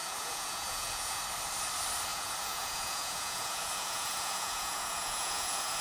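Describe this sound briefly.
Turbine engine of a large-scale radio-controlled Bell 206 Jet Ranger model helicopter running on the ground with its main rotor turning. A high whine rises slowly in pitch over a steady rush of air and grows a little louder, as in a run-up toward take-off.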